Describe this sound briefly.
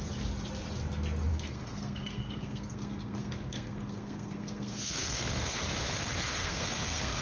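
CNC milling machine engraving an aluminium block under coolant: the spindle runs with a steady high whine.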